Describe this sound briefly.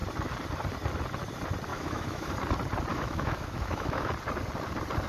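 Bajaj Pulsar 150 motorcycle's single-cylinder engine running steadily at a cruise of about 50 km/h, mixed with steady wind and road noise.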